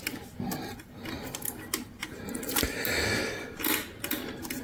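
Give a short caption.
Side cutters snipping cable ties, and wire leads with crimped ring terminals being handled in a steel terminal box: scattered sharp clicks and short rustles.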